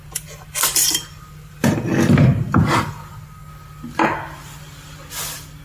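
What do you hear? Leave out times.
Handling clicks and knocks as a clip-on camera cooling fan is pulled off the back of a camera and set down on a wooden table.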